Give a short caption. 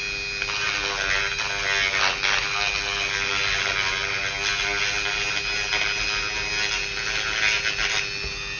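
Dremel rotary tool running with a small sanding drum, a steady high whine, grinding the edge of a thin Lexan canopy panel to trim back the side-window opening.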